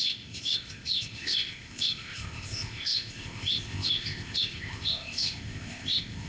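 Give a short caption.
Birds chirping without a break.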